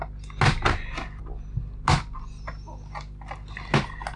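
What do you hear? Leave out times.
Plastic keyboard of an Acer Aspire 5733 laptop being pried up by hand: a string of sharp, irregular clicks and snaps as its retaining tabs pop free one by one.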